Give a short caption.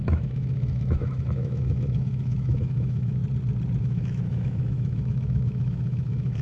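A fishing boat's outboard motor idling steadily.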